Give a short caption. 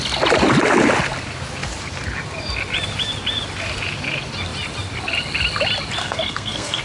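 Frogs calling faintly in rapid pulsed trains from the pond.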